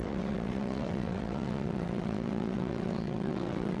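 Busy city street ambience at a pedestrian crossing: a steady low drone of traffic engines with background voices of passers-by.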